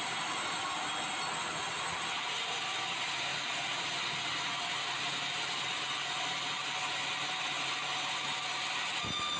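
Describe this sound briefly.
Band sawmill running steadily and sawing a red meranti log, a continuous high mechanical whine and rasp of the blade in hardwood.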